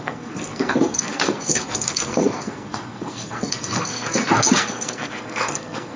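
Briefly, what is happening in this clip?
German Shepherd puppies playing with a plastic frisbee: scattered knocks and scuffles, and a few faint short whines.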